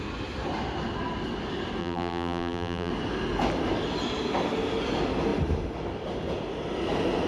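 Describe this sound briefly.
An R160-series New York City Subway train pulls into an underground station, its wheels giving a continuous loud rumble on the rails.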